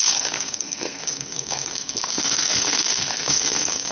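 A Doritos tortilla chip being bitten and chewed, with irregular crunching and crackling.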